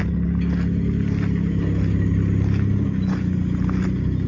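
The diesel engine of an International WorkStar 7300 digger derrick truck idling steadily, with footsteps on gravel.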